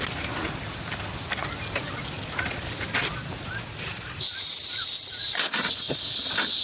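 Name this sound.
insects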